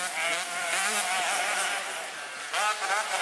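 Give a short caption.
Motocross bike engine revving as it climbs a dirt track, its pitch rising and falling with throttle and gear changes.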